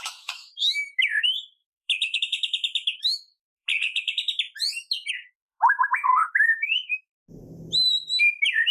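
White-rumped shama singing a string of varied, loud phrases: clear whistles, fast rattling trills of repeated notes, and rising and falling slurs, with short pauses between phrases.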